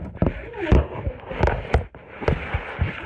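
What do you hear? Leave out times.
Plastic bag and styrofoam food container handled right at the microphone: loud crinkling and crackling broken by many sharp cracks and knocks.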